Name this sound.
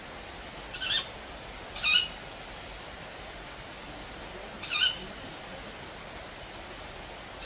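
bird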